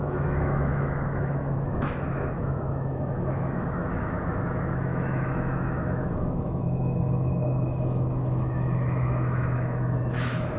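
Cabin noise of a Volgabus-5270.E0 electric bus driving: a steady low hum with road and tyre noise, and short hisses about two seconds in and again near the end.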